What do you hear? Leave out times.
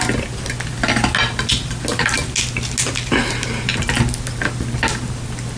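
Snow crab leg shells being cracked and snapped apart by hand: a run of irregular sharp cracks and clicks, over a steady low hum.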